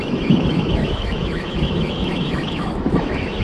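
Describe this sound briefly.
Spinning reel being cranked to bring in a hooked fish.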